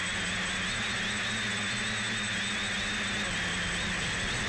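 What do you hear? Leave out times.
Electric motors and propellers of a small V-tail quadcopter, picked up by a camera strapped directly to the craft's battery.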